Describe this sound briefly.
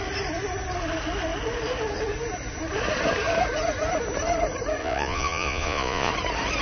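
Small electric motor and gearbox of a radio-controlled rock crawler whining, the pitch rising and falling with the throttle as it climbs over rock. Later come irregular clicks and scrapes of tyres and chassis on the stone.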